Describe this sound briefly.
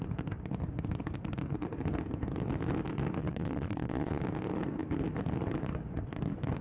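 Fireworks display.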